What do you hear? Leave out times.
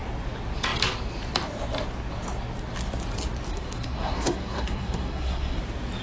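Lychee rinds crackling and snapping as they are peeled by hand, with a few sharp clicks standing out, over a steady low hum.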